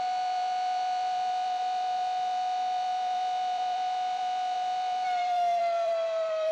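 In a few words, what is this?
siren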